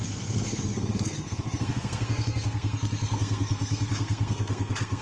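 Small commuter motorcycle's single-cylinder engine pulling up and running at low revs, an even putter of about ten beats a second, which stops abruptly near the end.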